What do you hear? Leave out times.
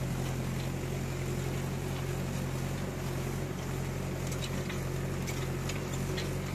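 Tractor diesel engine running at a steady pace under load while pulling a harrow frame across a ploughed field, with light scattered clicks and rattles from the implement.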